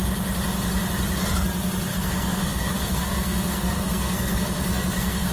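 GE diesel-electric freight locomotive idling at a standstill: a steady, low engine sound.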